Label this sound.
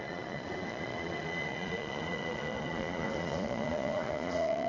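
electric train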